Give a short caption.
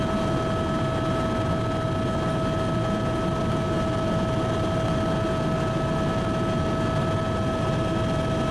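Helicopter in flight: steady drone of the engine and rotor with a constant high whine over a low rumble.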